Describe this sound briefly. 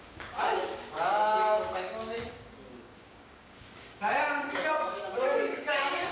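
Table tennis ball clicking off the paddles and table during a rally, with people's voices talking and calling out around it.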